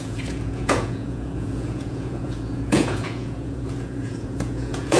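Three short, sharp clicks about two seconds apart, the last the loudest, like tarot cards being handled and set down on a table. Under them runs a low, steady electrical hum.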